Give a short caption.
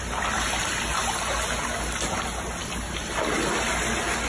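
Swimming pool water sloshing and lapping against the pool edge, stirred up by earthquake shaking.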